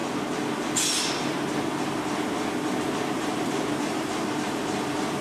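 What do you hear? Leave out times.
Müller Martini Progress two-colour web offset printing press running: a steady, continuous mechanical din with a droning hum.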